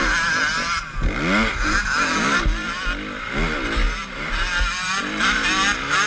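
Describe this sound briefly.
Honda CRF250 dirt bike's four-stroke single-cylinder engine revving hard.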